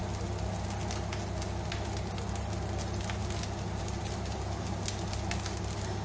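Fried rice crackling and sizzling in a wok over a lit gas burner, with scattered sharp pops over a steady frying hiss and a constant low hum underneath.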